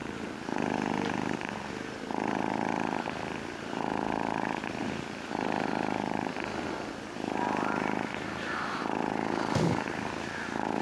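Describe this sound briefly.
Tabby kitten purring steadily.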